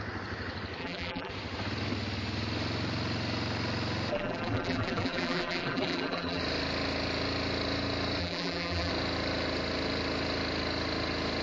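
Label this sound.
engine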